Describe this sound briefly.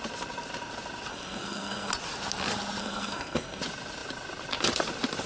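A kitten and a cat play-fighting on spread newspaper: quiet, irregular rustles and scuffs of paws and bodies on the paper, with a few sharper taps.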